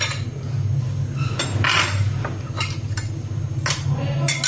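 A metal utensil clinking and scraping against a ceramic plate as a slice of cake is served onto it: several separate clinks, the loudest about two seconds in, over a steady low hum.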